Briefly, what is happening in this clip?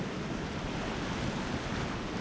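Rough surf and waves washing at an inlet, with wind buffeting the microphone.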